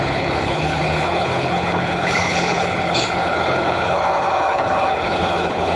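Simulated truck diesel engine from an RC model Scania's sound module, running steadily and stepping up in pitch about half a second in. A short tone sounds a little past the middle.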